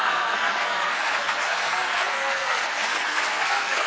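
Studio audience applauding and laughing.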